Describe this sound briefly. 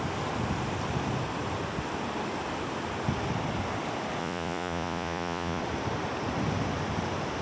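Steady rushing of a fast river flowing over rocks and rapids.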